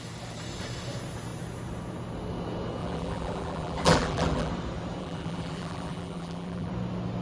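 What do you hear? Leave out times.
Johnford DMC-1500H vertical machining center running under power, a steady low machine hum.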